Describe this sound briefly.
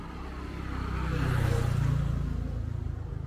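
A motor vehicle passes by on the street.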